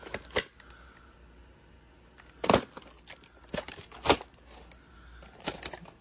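Plastic clamshell VHS case being handled and opened and the cassette taken out: a string of sharp plastic clicks and knocks, the loudest about two and a half and four seconds in.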